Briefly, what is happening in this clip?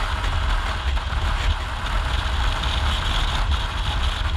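Adventure motorcycle cruising steadily at road speed: continuous engine and tyre noise under heavy wind rumble on the handlebar-mounted microphone.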